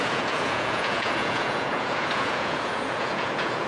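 New York City subway train running, a steady noise of wheels on rail with a single sharp click about a second in.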